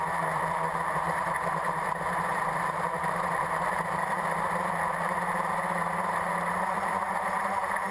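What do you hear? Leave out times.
Blade 350 QX quadcopter's brushless motors and propellers buzzing steadily, heard close up from the onboard camera.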